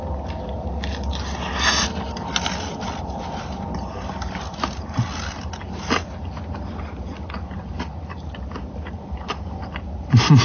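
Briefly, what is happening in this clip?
Close-up chewing of fast food, burger and chicken nuggets, with soft crunches and wet mouth clicks.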